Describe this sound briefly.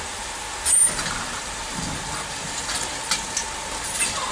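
Telescopic belt conveyor running with a steady hum, with scattered knocks as tyres are handled onto the belt.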